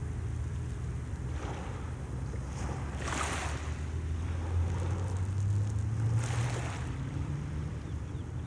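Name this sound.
ocean waves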